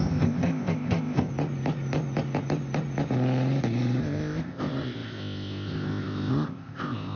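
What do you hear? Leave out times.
Diesel truck engines revving hard, pitch climbing and falling again and again, across several short clips that cut from one to the next.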